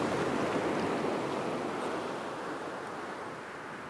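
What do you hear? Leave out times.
Rough sea surf.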